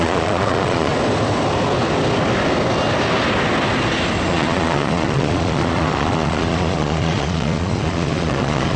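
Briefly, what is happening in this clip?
Jet airliner engines running, a steady loud noise that holds level throughout.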